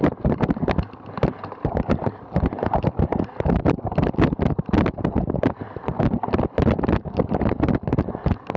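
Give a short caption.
Cyclocross bike ridden over bumpy, dew-wet grass: a dense, irregular rattling and knocking as the bike and its camera jolt over the uneven ground.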